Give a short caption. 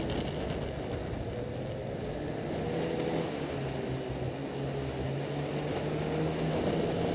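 Snowmobile engine running under way along a snow trail, its pitch rising and falling with the throttle over a steady hiss.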